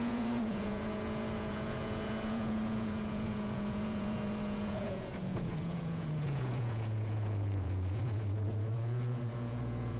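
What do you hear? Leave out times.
Open-wheel single-seater race car's engine heard from the cockpit, running at high, steady revs.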